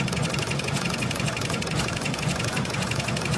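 JUKI PLC-2760L post-bed industrial sewing machine running at a steady speed, stitching through leather: a rapid, even clatter of needle strokes.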